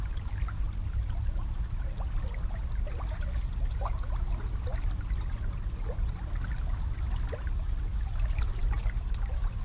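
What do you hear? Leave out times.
A small river flowing, its water trickling and gurgling with many small scattered splashes and bubbles over a steady low rumble.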